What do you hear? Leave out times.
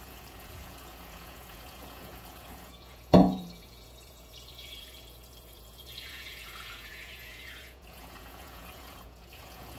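Dishes being washed by hand in a stainless steel sink of soapy water: water dripping and sloshing.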